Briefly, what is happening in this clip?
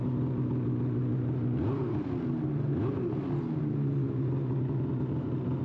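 A vehicle engine, started just before, idling steadily and revved briefly several times.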